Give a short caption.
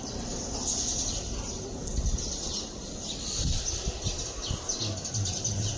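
Birds chirping outdoors: many short, high calls in quick succession, over a low rumble with a few soft low knocks.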